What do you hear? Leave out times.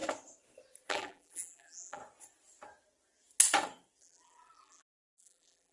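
Knife and hand peeler scraping the rind off pieces of squash against a wooden cutting board: irregular short scrapes and knocks separated by brief pauses.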